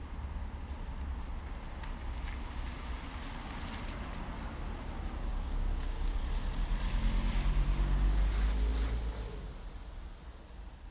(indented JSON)
{
  "title": "stuttgart, dorotheenstraße",
  "description": "kopfsteinpflaster, nasse strasse, wenig verkehr, parkende fahrzeuge, türenschlagen, mittags\nsoundmap d: social ambiences/ listen to the people - in & outdoor nearfield recordings",
  "latitude": "48.78",
  "longitude": "9.18",
  "altitude": "252",
  "timezone": "GMT+1"
}